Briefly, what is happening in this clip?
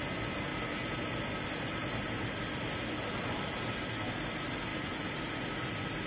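Hirung CNC lathe turning a metal bar.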